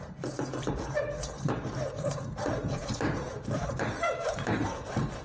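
Hand hacksaw cutting through PVC pipe: repeated rasping back-and-forth strokes, roughly two a second.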